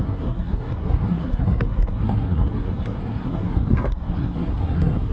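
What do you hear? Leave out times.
Strong tornado winds blowing against the car and across the microphone: a loud, steady low rumble.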